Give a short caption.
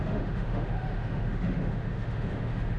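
Tractor engine running steadily, heard from inside the cab as a deep rumble with occasional light knocks and rattles.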